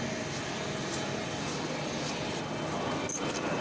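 Steady mechanical noise of factory machinery running, an even hum and hiss that does not let up.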